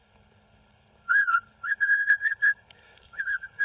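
A person whistling to call a puppy: a run of short, warbling whistle notes at one steady pitch, starting about one and a half seconds in, breaking off briefly and starting again near the end.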